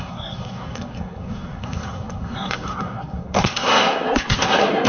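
Shotgun shots fired at ducks flying overhead: a rapid volley of sharp blasts, about five in under two seconds, starting about two-thirds of the way in.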